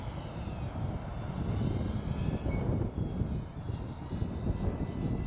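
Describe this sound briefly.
Motor and propeller whine of a 3D-printed Ligeti Stratos RC model plane flying overhead.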